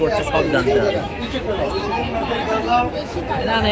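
Several people talking at once: overlapping chatter with no other sound standing out.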